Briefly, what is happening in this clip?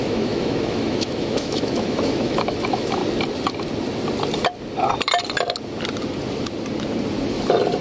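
Steel parts of an excavator travel motor's planetary gearbox clinking and scraping as they are pried and lifted out; the gearbox has run dry of gear oil and its gears are wrecked.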